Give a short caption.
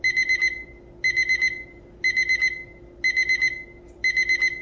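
Sharp SPC844A quartz analog alarm clock's alarm beeping.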